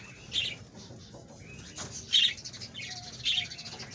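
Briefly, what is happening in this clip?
Rabbits crunching corn from a clay bowl: irregular sharp crunches and crackles.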